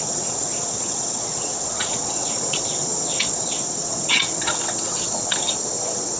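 Steady, high-pitched insect chorus, with a few light clicks about halfway through.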